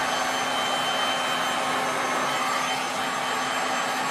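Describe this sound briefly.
Electric heat gun switched on.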